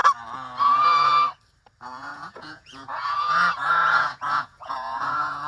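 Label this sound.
goose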